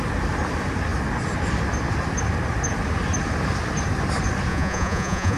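Steady low rumble of a quiet city street at night, with a faint, high-pitched chirp that starts about one and a half seconds in and repeats evenly about twice a second.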